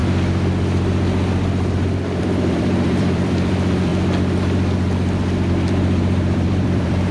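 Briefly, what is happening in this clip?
A boat's engine running steadily with a low, even hum, while seawater rushes over the hull of a sinking steel tugboat.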